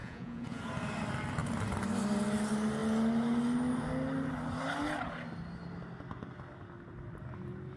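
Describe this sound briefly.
Nissan S14 with a swapped-in Toyota 2JZ straight-six, revving hard on track.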